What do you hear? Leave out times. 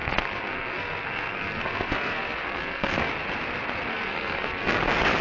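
Medium-wave AM reception on 954 kHz through an Airspy HF+ Discovery software-defined radio: a steady hiss of static broken by frequent crackles, with the weak distant station buried in the noise.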